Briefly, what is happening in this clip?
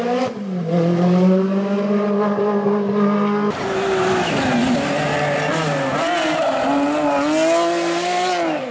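Rally car engines at full throttle.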